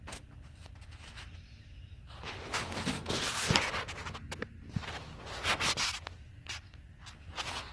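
Rustling and rubbing noises from handling the camera, with scattered short scrapes and clicks; the loudest stretch comes about two and a half to three and a half seconds in.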